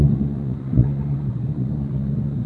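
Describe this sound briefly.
Distant fireworks exploding: several dull, low booms at uneven intervals over a steady low hum.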